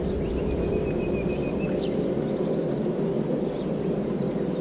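Small birds singing from the reed bed, with a held whistle in the first couple of seconds and many quick chirps after it, over a steady low rush.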